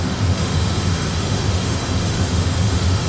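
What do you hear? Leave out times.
Steady Airbus A320 flight-deck noise in flight: a constant low rumble and rush of air and engines, unchanging throughout.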